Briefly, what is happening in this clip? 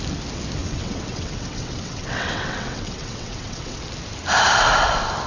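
Steady rain.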